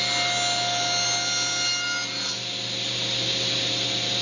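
Table saw running while its blade cuts an angled groove about half an inch deep into the end of a hard maple block; the cutting ring lasts about two and a half seconds, then the blade spins free.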